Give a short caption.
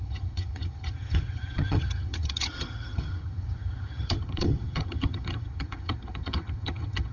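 Hands working on a car steering wheel's hub: irregular small clicks and rattles of the wheel's parts being handled.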